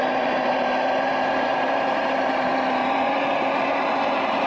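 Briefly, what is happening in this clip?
Radio-controlled Liebherr 970 hydraulic excavator running with a steady whine as its timber grapple handles a log, the pitch shifting slightly now and then with the load.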